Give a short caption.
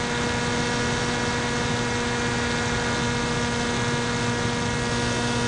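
NTM 2836 1200kv brushless motor driving a 10x5 APC propeller on an FX-61 Phantom flying wing in cruise flight, heard through the onboard camera: a steady, even-pitched motor and propeller drone with a rush of airflow noise underneath.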